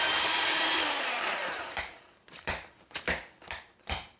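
Electric hand mixer running with a steady whine, its beaters mashing boiled potatoes in a stainless steel pot, then switched off about a second in and winding down. This is followed by about six sharp knocks, roughly two a second, as the metal beaters are tapped against the pot.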